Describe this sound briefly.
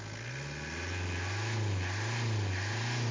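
Ford Ranger's turbocharged four-cylinder diesel engine, with its cylinder head freshly rebuilt, revved by hand at the throttle lever under the hood.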